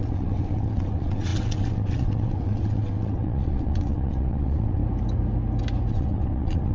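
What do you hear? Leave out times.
Steady low hum of a parked car's idling engine, heard inside the cabin, with a few faint clicks of chewing.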